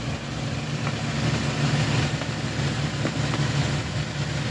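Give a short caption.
Jeep engine running steadily at low revs, with a broad, even rushing noise over it.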